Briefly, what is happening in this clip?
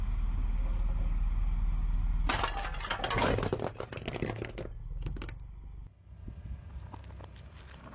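A car tyre rolling over and crushing objects in several short takes.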